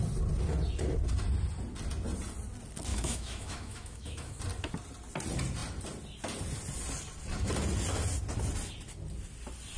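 Irregular knocks, scrapes and low rumbling from a handheld phone being moved around as its holder walks, with scattered sharp clicks.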